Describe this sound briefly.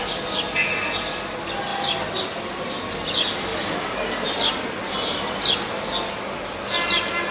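Small birds chirping busily.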